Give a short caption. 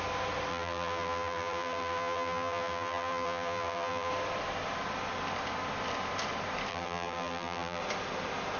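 Steady engine and road noise heard from inside a moving vehicle on a highway.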